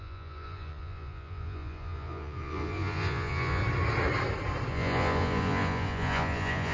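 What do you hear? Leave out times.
Twin-engine jet airliner climbing past.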